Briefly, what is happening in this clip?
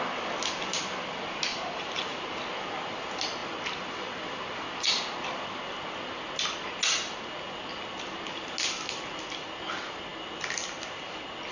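Cooked crab shells being cracked and picked apart by hand, with irregular sharp clicks and snaps, a few of them much louder.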